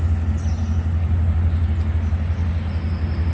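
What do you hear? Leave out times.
Tug's diesel engine running as it pushes a barge, a steady low rumble that grows slightly louder as it approaches. A few faint bird chirps sound above it.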